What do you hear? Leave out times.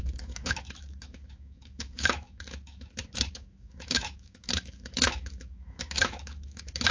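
Thin steel lock pick working the pins of a hand-held Cisa pin-tumbler euro cylinder under an L-shaped tension wrench.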